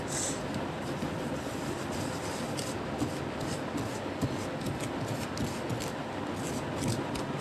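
A metal spoon scraping and stirring a gritty, salt-based play-sand mixture in a bowl: a run of small scrapes and clicks, busier near the end, over a steady background hiss.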